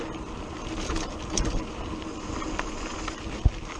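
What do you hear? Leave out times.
Mountain bike on a dirt road, the rear freehub giving a steady ratcheting buzz while the rider coasts, over a rattle of tyres on loose gravel and the bike's parts, with sharp knocks from bumps.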